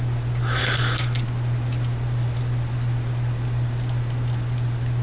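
Small plastic parts clicking and rustling as they are handled and pressed together: an optical-encoder housing being fitted onto a small yellow gear motor. A cluster of clicks comes about a second in, with a few more just after two seconds, over a steady low hum.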